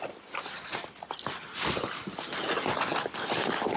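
Tent fabric and a clear plastic window panel rustling and crinkling in irregular bursts, with small clicks, as the front wall of a caravan awning is pulled into its keder rail by hand.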